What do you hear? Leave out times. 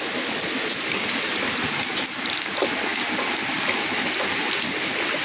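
Steady stream of water pouring from a spring spout (dhara) and splashing onto the wet ground.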